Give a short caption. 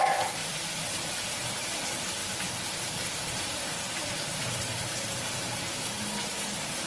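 Hot oil sizzling steadily in a pan, a tadka frying on the stove.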